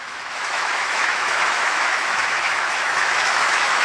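Audience applauding, the clapping swelling about half a second in and then holding steady.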